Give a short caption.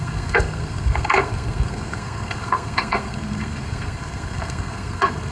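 Hand tools clicking and tapping against the parts of a riding mower as it is worked on: about ten separate sharp clicks at uneven intervals.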